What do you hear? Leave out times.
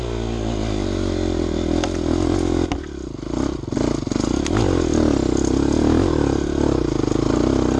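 KTM enduro motorcycle engine pulling under load up a steep, rough dirt trail, its revs rising and falling with the throttle.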